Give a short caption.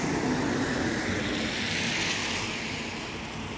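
Cars driving past on a wet road, the tyre hiss swelling and fading with each car over a steady traffic hum, four passes in all.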